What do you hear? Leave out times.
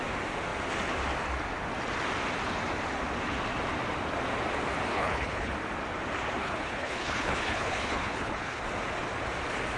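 Choppy sea water washing and splashing, with wind buffeting the microphone.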